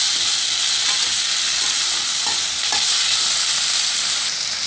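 Chopped onions and tomatoes sizzling in oil in a stainless steel kadai as they are sautéed, with a steel spoon stirring and scraping against the pan a couple of times near the middle.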